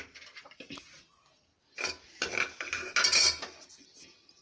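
Steel kitchenware clattering: a spoon and a steel plate clinking against a metal cooking pan. There are a few faint clinks at first, then a busier clatter of metal strokes from about two seconds in.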